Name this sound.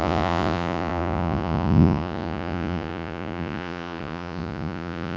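jet engine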